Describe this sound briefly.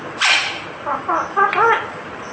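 Rose-ringed parakeet (Indian ringneck) chattering in short, bending, talk-like notes.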